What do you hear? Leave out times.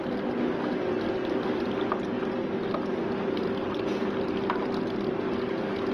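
Sodium hypochlorite poured in a thin stream from a glass beaker into a plastic bucket of effluent sample, over a steady low hum, with scattered light clicks.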